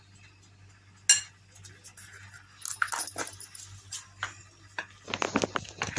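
Metal spoon clinking and scraping against a glass bowl while stirring dry flour, with one sharp tap about one and a half seconds in and bursts of quick clinks near the middle and end.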